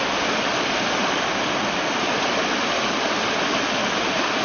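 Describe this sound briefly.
Mountain stream water pouring in a small cascade over boulders into a pool: a steady rushing splash of water with no break.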